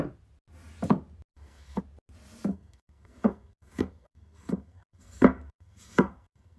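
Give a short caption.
Paperback books tapped, nudged and set down on a shelf.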